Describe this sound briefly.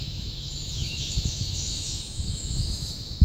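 Outdoor ambience with many small birds chirping throughout, over a faint steady high tone and a low rumble.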